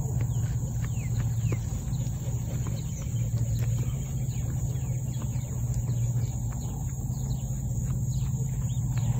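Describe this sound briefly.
Outdoor pond-side ambience: a steady low rumble under many short, quick, high chirps from birds.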